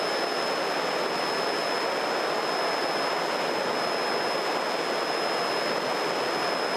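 Steady engine, propeller and wind noise inside the cabin of a small single-engine propeller airplane climbing under power, an even rush with a thin high whine over it.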